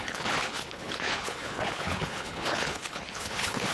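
Footsteps hurrying through dry leaf litter and brush, with irregular rustling and crackling of leaves and twigs.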